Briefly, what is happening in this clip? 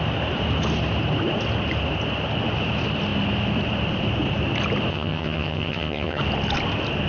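Steady rush of flowing creek water around a drifting kayak.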